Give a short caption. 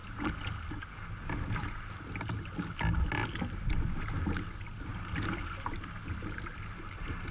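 Water lapping and slapping against a sea kayak's hull as it is paddled through choppy water, with wind rumbling on the microphone.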